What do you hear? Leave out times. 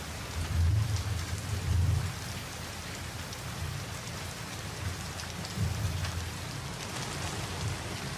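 Heavy rain falling steadily.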